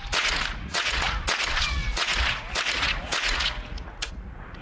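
A Henry AR-7 semi-automatic .22 LR rifle firing Federal Auto Match rounds: six shots about half a second apart, each trailing a short echo. Near the end comes a sharp click with no shot, a misfire.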